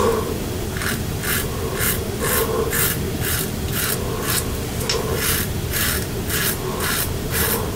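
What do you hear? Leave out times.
Safety razor scraping through stubble under shaving lather, many short scratchy strokes in quick runs, faint. It is an across-the-grain pass.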